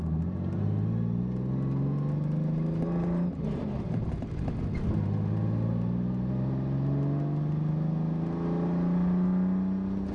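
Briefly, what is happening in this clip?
Toyota 2JZ inline-six swapped into a Nissan 300ZX, heard from inside the cabin, accelerating hard through the gears at about three-quarter throttle.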